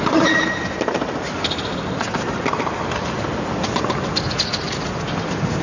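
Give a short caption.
Tennis rally on a hard court.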